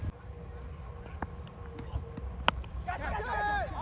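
Open-air ambience of low rumble with a single sharp click a little past the middle, then, from about three seconds in, high-pitched voices calling out.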